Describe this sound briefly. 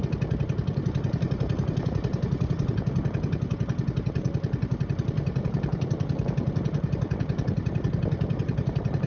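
Small engine of a motorized outrigger fishing boat running steadily under way, a fast even chugging that does not change.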